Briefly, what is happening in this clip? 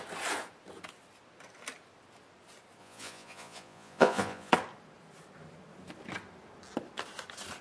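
Irregular plastic clicks, snaps and knocks from an Acer Spin 1 laptop's plastic case as it is pried open, turned over and handled on a work surface.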